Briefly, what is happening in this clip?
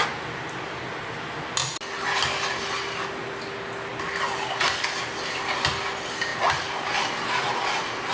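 A ladle stirring a thick coconut-milk and shredded-coconut mixture, scraping against the sides of a stainless steel pot in uneven strokes.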